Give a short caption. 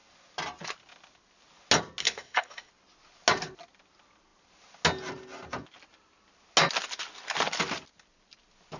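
Camping gear being handled and set down: metal bottles, tins and cans knocking and clinking on a table, with plastic food wrappers crinkling.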